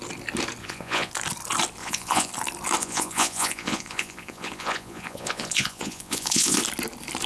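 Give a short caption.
Close-miked biting and chewing of crispy fried chicken: a dense run of crunches as the fried crust and skin break.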